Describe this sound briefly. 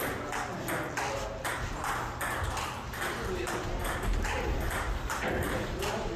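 Table tennis balls clicking on paddles and the table in rallies, many short, sharp taps scattered throughout, with people talking in the background.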